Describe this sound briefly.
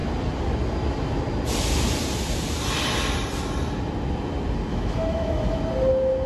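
New York City subway train rumbling through the station, with two bursts of hissing.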